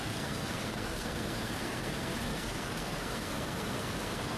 Parmiter street, London borough of Tower Hamlets, London - Thunder and rain
Thunder in London, recorded with Zoom H1 recorder.
Greater London, UK